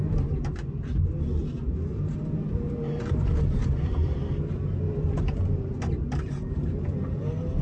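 Komatsu WA270 wheel loader's diesel engine running under load, heard from inside the cab, with a whine that rises and falls. Several sharp clanks and knocks come from the loader and its snow pusher as it works.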